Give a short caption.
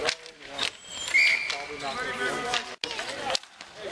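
Players' voices calling out across an outdoor street hockey game, with many short, sharp clacks of sticks and ball.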